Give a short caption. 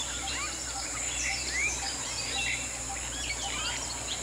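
Birds calling with many short, quick chirps over a steady high-pitched drone.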